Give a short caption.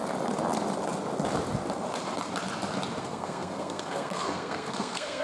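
Indistinct voices calling out during an inline hockey game, with scattered knocks and taps of sticks and puck on the rink floor and boards.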